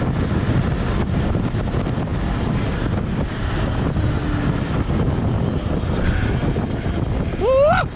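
Wind rushing over the camera microphone, with tyre noise, as a mountain bike descends a paved road at speed. About seven and a half seconds in, one short high squeal rises in pitch and then falls away.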